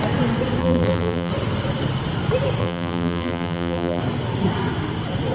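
Steady high-pitched drone of insects in the surrounding woodland, with a faint click about half a second in.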